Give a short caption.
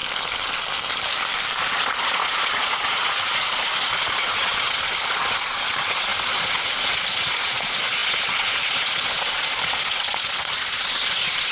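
Bacon and crappie fillets frying in a cast-iron skillet over a campfire: a steady sizzle of hot bacon fat, with scattered small spits and pops. A wooden stick pushes the fish around the pan.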